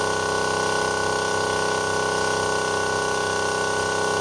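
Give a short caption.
12 V DC reciprocating-piston air compressor (TWO STAR HT25L-15A) running steadily as it pumps up a 25-litre air tank, working against pressure rising from about 75 to nearly 100 psi.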